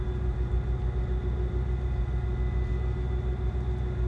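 A boat's engine running steadily, heard on board: a constant low drone with a steady hum above it.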